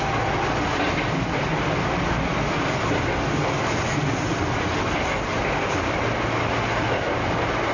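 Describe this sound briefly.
Hankyu 3000 series electric train (set 3062F) running along the line: a steady rumble of wheels and running gear with a low hum that swells and fades.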